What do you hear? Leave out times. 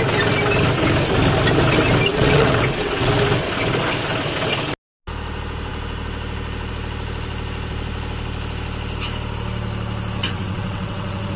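A John Deere tractor's diesel engine running as the tractor drives along.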